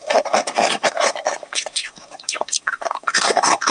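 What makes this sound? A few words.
chewing snack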